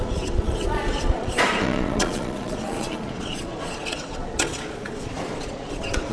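Metal spoon stirring a thick risotto in a stainless steel pot, with repeated scrapes and clicks of the spoon against the pot's sides and bottom.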